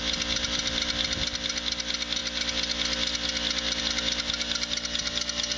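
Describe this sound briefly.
Hand-made 1-inch-scale live steam traction engine running on compressed air, its exhaust beating steadily.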